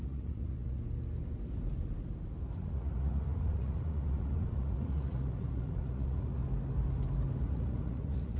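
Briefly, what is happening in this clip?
Road and engine noise inside a moving car's cabin at highway speed: a steady low rumble with an engine hum under it.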